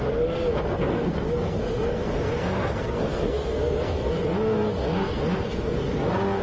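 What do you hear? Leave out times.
Two-stroke engine of a mini Superjet jet boat running under way, its pitch rising and falling as the throttle is worked, with the rush of water and the jet drive underneath.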